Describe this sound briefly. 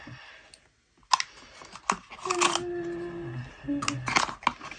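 Thin cardboard box and plastic tray being handled and opened by hand: a string of sharp clicks, taps and scrapes of card and plastic, with short pauses.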